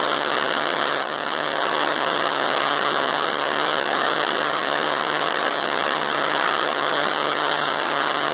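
A steady rushing noise that holds at one level, with no distinct strikes or footfalls standing out.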